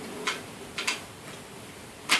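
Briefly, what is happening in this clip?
About a dozen sharp, irregularly spaced plastic clicks.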